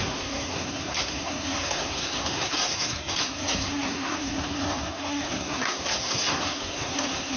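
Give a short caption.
Working deck of a pole-and-line fishing boat.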